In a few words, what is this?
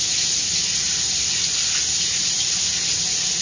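water tap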